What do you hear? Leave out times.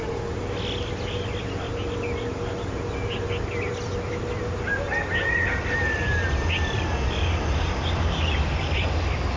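Low rumble of a Boeing 787's Rolls-Royce Trent 1000 engines, heard from a distance and growing louder as the airliner taxis closer. Scattered bird chirps and a short whistle sound over it.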